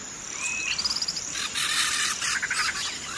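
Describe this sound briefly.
Busy chirping of birds and insects: a steady high trill runs under many short whistled calls and glides.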